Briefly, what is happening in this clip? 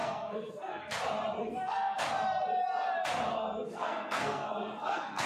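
A large crowd of men doing matam.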